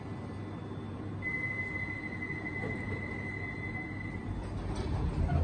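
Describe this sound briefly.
Inside a 1972 Stock London Underground train stopped at a station.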